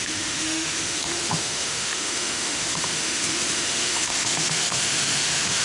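Several N-gauge model trains running on grey-roadbed sectional track: a steady hiss of wheels and motors with scattered light clicks.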